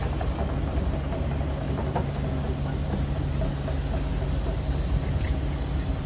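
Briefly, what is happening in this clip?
Scania R truck's diesel engine idling steadily, a low even rumble.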